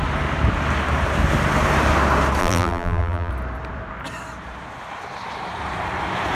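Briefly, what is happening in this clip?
Highway traffic passing below: cars and trucks driving by with steady road noise.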